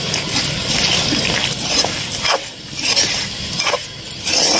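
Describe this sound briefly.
Metal spatula stirring and scraping a dry fry of bitter gourd, peanuts and curry leaves around a black wok, in irregular scrapes and clinks over a faint sizzle.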